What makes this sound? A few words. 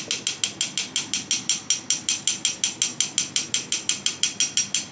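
sifter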